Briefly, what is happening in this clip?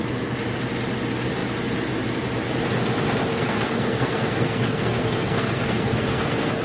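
Claas Lexion 560 Terra-Trac combine harvester working in barley: its engine and threshing machinery run steadily with a continuous hum.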